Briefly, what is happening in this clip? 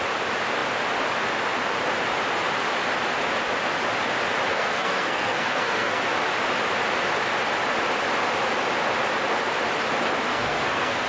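Heavy rain pouring down in a steady, even hiss, with a few faint drop ticks.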